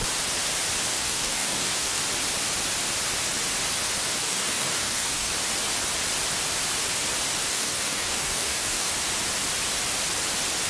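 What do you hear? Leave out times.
Fire apparatus engines running with a steady drone and a constant high tone, cut by a few brief dropouts.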